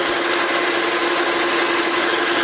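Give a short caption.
Monarch Model K metal lathe running under a roughing cut, a carbide-insert tool turning down the diameter of a steel shaft. It makes a steady cutting hiss over a constant tone from the running machine.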